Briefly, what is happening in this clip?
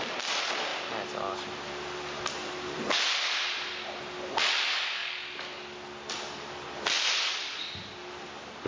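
A whip being swung and lashed: several sudden swishes.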